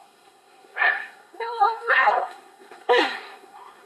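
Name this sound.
dog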